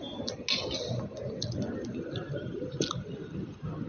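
Sharp clinks and taps of crockery and cutlery on a table, the loudest about a second in and another near three seconds, over a steady low background noise of the dining room.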